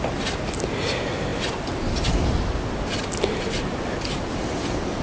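A few faint, irregular small clicks and light rubbing as a hand handles the bolts and mounting points of a bare motorcycle frame, over quiet workshop room tone.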